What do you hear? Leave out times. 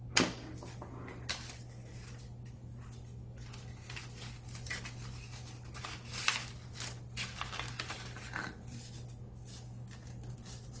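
Folded paper being handled and pressed together, rustling and crinkling in short bursts.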